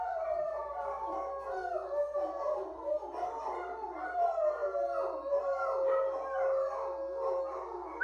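Dog howling in long, wavering, drawn-out howls, with more than one pitch overlapping. Near the end a quick run of short rising whistles comes in, along with a few low thumps.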